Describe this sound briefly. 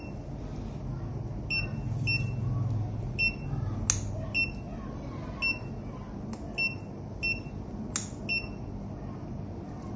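Veterinary patient monitor beeping with the anaesthetised dog's pulse.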